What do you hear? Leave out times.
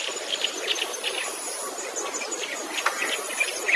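Natural birdsong.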